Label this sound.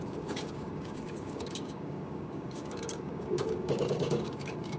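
hammer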